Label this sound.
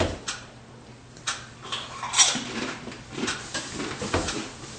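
dishes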